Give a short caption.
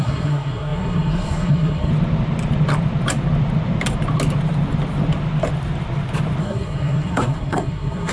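An old wooden door being handled by hand: a scattered series of sharp clicks and knocks of wood and latch.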